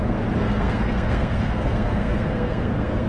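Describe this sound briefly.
Safari vehicle driving.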